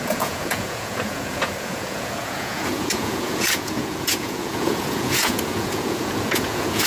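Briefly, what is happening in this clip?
Machete striking a bamboo pole while trimming it.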